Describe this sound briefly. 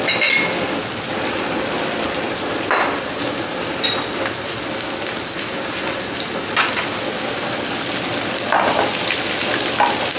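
Hard tofu strips, sliced onion and capsicum sizzling in oil in a frying pan, with a steady hiss throughout.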